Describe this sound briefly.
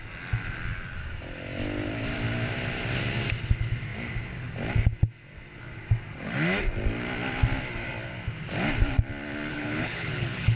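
Honda CRF250R's single-cylinder four-stroke engine at racing pace, revving up and dropping back again and again through throttle and gear changes, heard from the rider's helmet. Scattered knocks and noisy rushes run through it.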